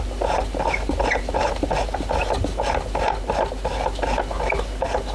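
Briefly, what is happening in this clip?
Quick, irregular clicking and rattling as a Turgo turbine runner with stainless spoons is turned by hand in its plastic housing.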